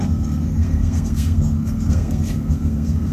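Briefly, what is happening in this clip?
Blue marker pen writing on paper in a series of short strokes, over a steady low hum.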